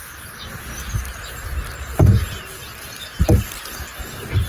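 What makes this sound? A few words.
rooster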